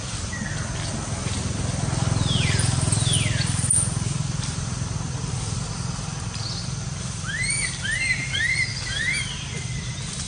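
Infant macaque giving short squeaky distress calls: a couple of falling squeals about two and a half seconds in, then a quick run of five rising chirps about two-thirds of the way through. A steady low rumble sits underneath, with a single sharp click about three and a half seconds in.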